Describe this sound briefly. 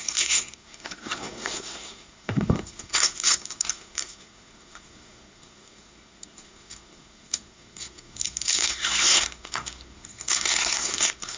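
Plastic wrapping being snipped with scissors and torn and peeled off a cooked chicken salami log, crinkling and rustling in irregular bursts with short pauses between.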